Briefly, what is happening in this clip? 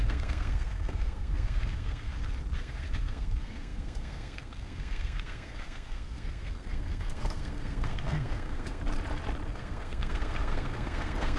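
Wind buffeting the microphone of a helmet camera on a mountain biker riding a dirt forest trail, with tyre noise and sharp rattles of the bike over bumps.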